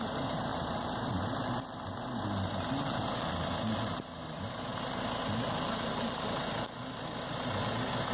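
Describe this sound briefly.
A box van's engine idling, under a steady hiss of sleet falling.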